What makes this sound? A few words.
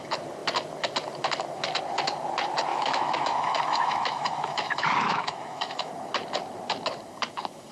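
horse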